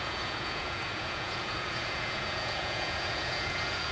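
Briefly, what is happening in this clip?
Four-engine Avro RJ airliner's turbofans running at high power as it starts its takeoff roll: a steady engine noise with a thin high whine, slowly growing louder.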